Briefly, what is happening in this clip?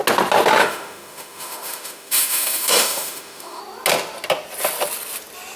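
Food containers being handled on a refrigerator shelf: scattered light knocks, clatters and rustles, in four short bunches.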